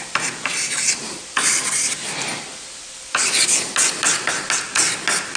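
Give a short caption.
Chalk writing on a chalkboard: scratchy strokes and sharp taps in clusters.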